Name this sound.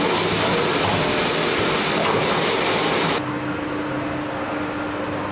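folding gluing machine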